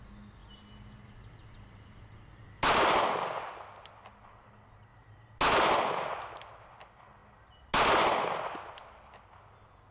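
Three pistol shots from a Glock 30 SF .45 ACP, a little over two seconds apart, each a sharp crack that trails off over about a second.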